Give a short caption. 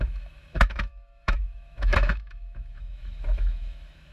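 Rocks dropped by a model excavator's stone grab knocking and thudding into a model truck's metal dump bed: several sharp knocks, each with a low rumble.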